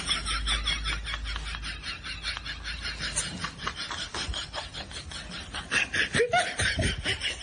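Snickering laughter: a quick run of short laughs repeating throughout.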